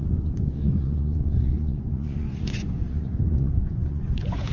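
Steady low rumble of a small boat sitting on moving water, with a few faint clicks.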